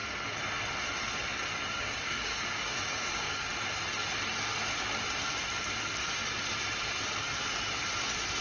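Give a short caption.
Balls of zalabia dough deep-frying in a pot of hot oil.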